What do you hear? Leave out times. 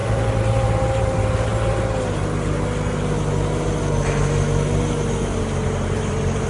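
Merlo telehandler's diesel engine running the Spedo Fruipick hydraulic olive-tree shaker. Its speed rises and falls several times as it works a tree, drives between trees and takes up the next one.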